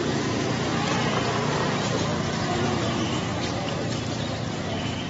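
Steady outdoor background noise with scattered faint clicks and a few short, high chirps near the end.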